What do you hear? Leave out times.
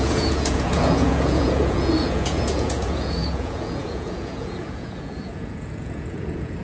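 Pigeons in a loft, with wing flaps and a few short high chirps over a low steady hum.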